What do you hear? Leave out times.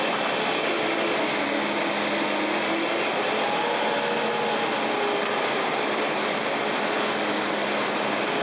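Bobcat T770 compact track loader's diesel engine running steadily under load, with faint wavering whines over the drone as it works the bucket and moves on its rubber tracks.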